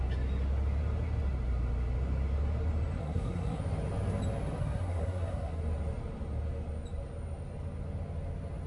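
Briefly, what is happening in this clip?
Scania N94 Omnidekka double-decker bus's nine-litre five-cylinder diesel engine running as the bus drives along, heard from inside the passenger saloon.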